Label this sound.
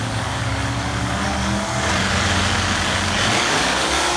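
drag car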